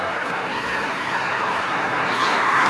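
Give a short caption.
City road traffic.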